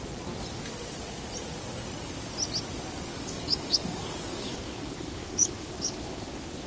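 Small birds chirping: short high calls, singly and in quick pairs, scattered throughout and coming more often near the end, over a steady low outdoor background noise.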